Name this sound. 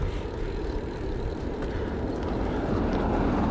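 vehicle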